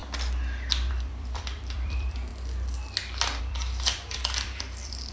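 Paper label being peeled and scratched off a plastic jar by hand, its glue softened by hot water inside the jar: soft tearing and fingernail scraping, thickest a little past halfway, over a steady low hum.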